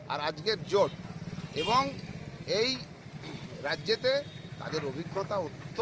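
A man speaking Bengali in short bursts, over a steady low hum.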